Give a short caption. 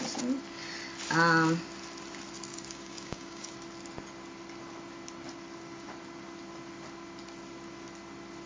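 A house cat meowing.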